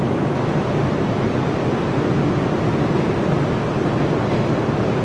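JR East Series 115 electric multiple unit pulling away from the platform, a steady running noise of the train moving on the track.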